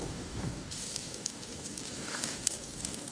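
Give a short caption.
Freshly lit bonfire of stacked dry wooden poles catching and burning, with dense, rapid crackling and popping.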